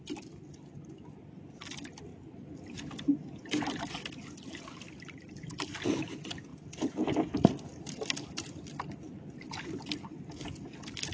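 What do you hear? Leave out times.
Water lapping and sloshing against the hull of a small outrigger boat, swelling up a few times, with scattered light knocks and taps from the fishing line and gear being handled.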